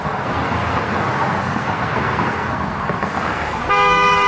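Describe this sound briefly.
Steady road noise inside a moving car in city traffic, with one short car-horn blast.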